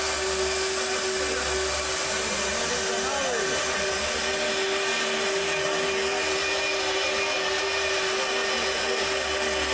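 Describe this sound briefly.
CTO760 split-frame pipe beveling machine running and cutting a bevel on the pipe end, with a steady motor whine over the noise of the cut.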